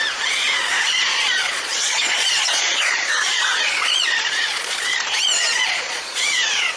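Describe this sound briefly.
White stork chicks calling: a continuous chatter of high, squeaky chirps, many short notes rising and falling and overlapping.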